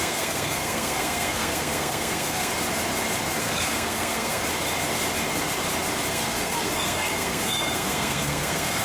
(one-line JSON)
{"title": "Ln., Huacheng Rd., Xinzhuang Dist., New Taipei City - Sound from Factory", "date": "2012-02-13 14:18:00", "description": "Sound from Factory\nZoom H4n +Rode NT4", "latitude": "25.06", "longitude": "121.47", "altitude": "12", "timezone": "Asia/Taipei"}